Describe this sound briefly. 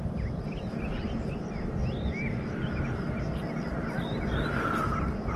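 Many small birds chirping and calling, with short scattered chirps, over a steady low rumble.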